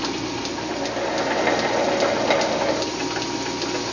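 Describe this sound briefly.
Metal lathe running while a twist drill in the tailstock drill chuck bores a 5/16-inch hole into metal bar stock held in the spinning chuck: a steady machine hum with a faint constant whine.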